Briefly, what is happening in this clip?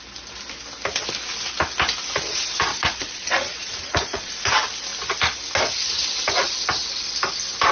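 Eggs sizzling on an electric griddle while a metal spoon breaks them up and scrambles them, scraping across the griddle's surface in short repeated strokes.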